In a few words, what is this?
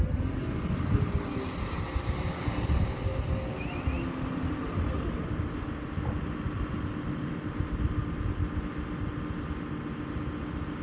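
excavator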